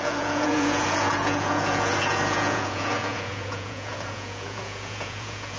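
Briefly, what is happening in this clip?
Automatic multihead weighing machine running with garlic cloves.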